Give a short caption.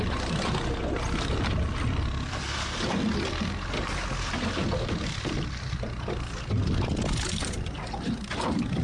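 Wind buffeting the microphone over water lapping and splashing against a small boat's hull.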